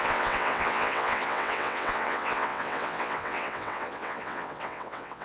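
Audience applauding, a dense patter of many hands clapping that gradually dies away toward the end.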